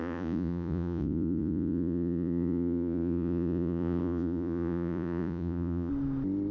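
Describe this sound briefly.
Sport motorcycle engine accelerating through the gears.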